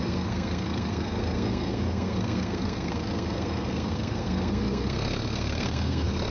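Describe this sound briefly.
Scania OmniCity single-deck bus heard from inside the passenger saloon while under way: a steady low engine and drivetrain drone with road rumble. The engine note drops and rises as the bus changes speed.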